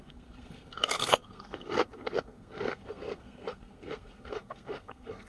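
A person biting into crunchy food close to the microphone, with a loud crunch about a second in, then chewing it with steady crunches about two or three times a second.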